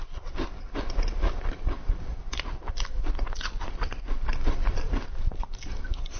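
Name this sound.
eating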